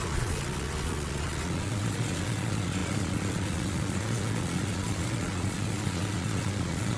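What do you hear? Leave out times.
A steady machine hum over an even hiss.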